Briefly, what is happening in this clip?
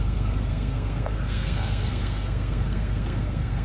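Steady mechanical drone of a feed-loading auger running as pelleted feed pours from its spout into a bulk truck compartment.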